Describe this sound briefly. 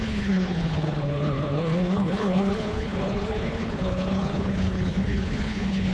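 Vortex ROK Shifter's 125cc two-stroke kart engine running hard on a lap.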